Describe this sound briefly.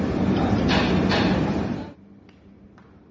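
Loud, steady rumbling kitchen noise around large coal-fired biryani pots under a metal exhaust hood. It grows louder.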